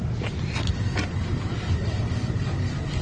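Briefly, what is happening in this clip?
Outdoor background noise: a steady low rumble.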